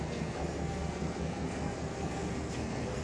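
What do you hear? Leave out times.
Steam-hauled train with a steady, loud rumble.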